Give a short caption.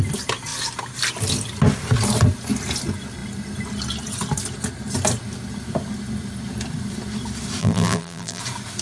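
Tap water running into a stainless steel sink as fish is rinsed by hand, with splashing and dripping.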